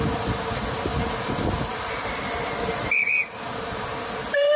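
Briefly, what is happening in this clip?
Merchant Navy class steam locomotive 34027 Taw Valley standing with a steady hiss of steam.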